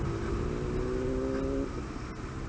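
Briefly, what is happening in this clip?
Yamaha RD125 LC YPVS two-stroke engine accelerating under way.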